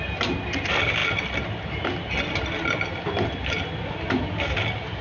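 Fried besan pakodis dropped by hand one after another into a steel pot of warm water: irregular small plops and taps, about two a second, over a low steady hum.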